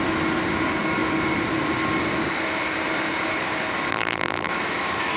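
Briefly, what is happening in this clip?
Steady factory machinery noise from a multi-layer veneer hot-press dryer at work: a continuous hum with a steady tone in it over a broad hiss.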